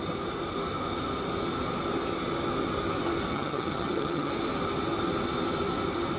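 Steady roar of a commercial kitchen range: a high-pressure gas wok burner running under a large wok, together with the exhaust hood fan, with several steady high whines over the noise.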